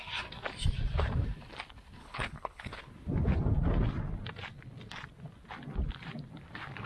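Footsteps on a stony, gravelly hiking trail, with irregular low gusts of wind rumbling on the microphone twice.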